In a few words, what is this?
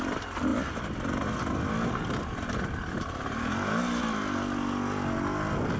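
dirt bike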